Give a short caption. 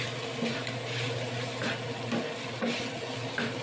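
Wooden spatula stirring and scraping chopped chilies, garlic and ginger frying in oil in a nonstick pan, with irregular knocks of the spatula against the pan over a steady sizzle.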